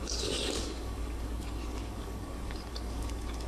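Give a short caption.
Close-miked chewing of bakso aci with crunchy bits of bone, heard as wet chewing with scattered crunches and clicks.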